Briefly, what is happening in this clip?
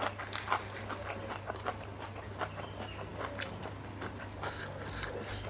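Close-miked eating: chewing and mouth clicks as a man eats instant noodles, with a few hissy slurps of noodles.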